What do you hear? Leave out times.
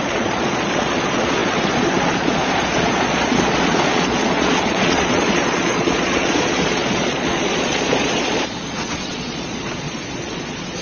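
Shallow rocky stream running over stones and small cascades.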